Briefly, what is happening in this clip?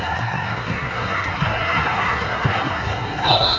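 Basketball game sounds in a large echoing gym: a basketball bouncing on the hardwood court, sneakers squeaking, and indistinct shouts and chatter from players and spectators.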